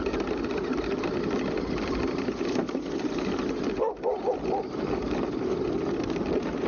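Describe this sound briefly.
RC car driving over dirt and dry leaves, picked up from the car itself.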